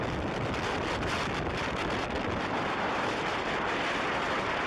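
Strong storm wind rushing over the microphone, with surf breaking on the beach beneath it: a steady, loud roar of noise with small gusty buffets.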